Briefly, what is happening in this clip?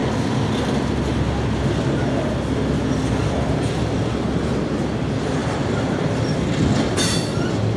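Norfolk Southern double-stack intermodal freight train rolling steadily past on the rails, the cars clattering over the track.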